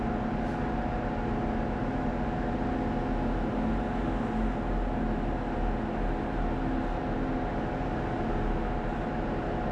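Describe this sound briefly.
Heavy diesel machinery running steadily.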